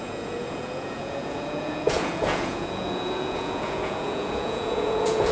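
Luas light-rail tram running, heard from inside the passenger car: a steady rumble of the ride with the electric drive's whine climbing slowly in pitch and getting louder as the tram gathers speed. A sharp clunk comes about one and a half seconds in.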